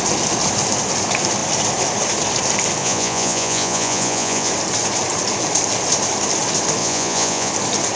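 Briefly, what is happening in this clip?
Rainwater gushing from the broken-off end of a drainpipe and splashing onto a flooded concrete floor, with rain falling on the standing water; a steady, even splashing.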